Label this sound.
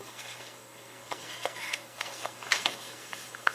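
paper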